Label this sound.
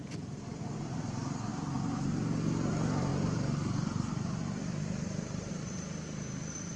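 vehicle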